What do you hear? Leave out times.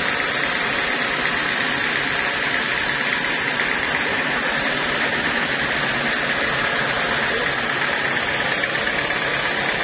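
Band sawmill running steadily with its blade spinning free, not yet in the log: a constant machine noise with a strong high band.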